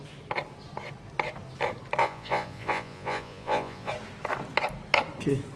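Metal dissecting instruments clicking during a fish dissection: a steady run of small, sharp clicks, about two to three a second.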